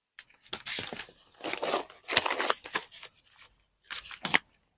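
Paper sewing-pattern envelopes rustling and crinkling as they are handled and swapped, in a string of short irregular bursts that stop a little after four seconds in.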